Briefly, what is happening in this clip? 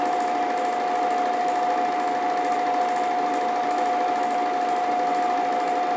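Home-movie film projector running: a steady mechanical whir with a constant whine and a fast, even clatter from the film advance.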